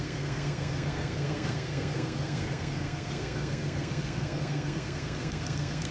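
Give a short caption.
Steady low machine hum over a constant background noise, with a few faint light clicks.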